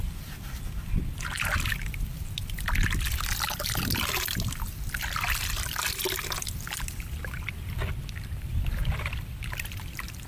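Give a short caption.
A hand stirring and kneading a thick, frothy molasses and rice-bran brew in a tub, making irregular wet sloshing and splashing.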